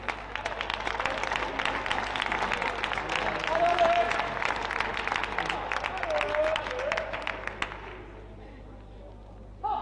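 Spectators clapping after a won point in a badminton match, with individual claps standing out from a small crowd. The clapping builds through the middle and stops abruptly about seven and a half seconds in.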